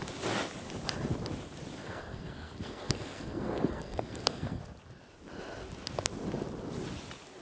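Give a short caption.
Skis turning through deep powder snow.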